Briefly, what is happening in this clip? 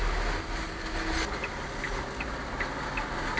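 Car cabin noise while driving.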